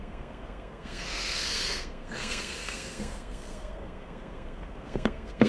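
A person's breathing, heard as two soft, breathy hisses in a row, the first longer, followed near the end by two small knocks.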